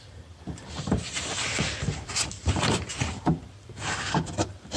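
A hard plastic trim panel in a car's engine bay being lifted and worked by hand, shifting against its plastic clips, with a string of irregular knocks and clicks and some rustling.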